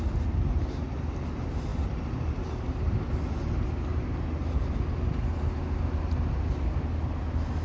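Steady low rumble of vehicle engines, with faint scuffs recurring about once a second.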